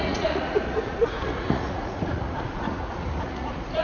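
Indistinct voices and shouts echoing in a large sports hall, with a few faint knocks from play on the court.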